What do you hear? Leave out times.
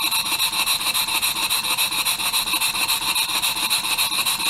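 Stuart Models 10H single-cylinder mill engine running, fed through a hose: a steady hiss from the exhaust with a few whistling pitches and a fast, even pulse.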